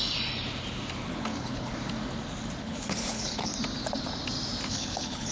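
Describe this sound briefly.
Woodland ambience.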